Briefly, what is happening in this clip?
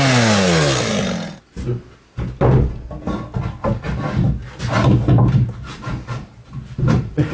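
Two-stroke chainsaw running at high revs and cutting through a wooden board.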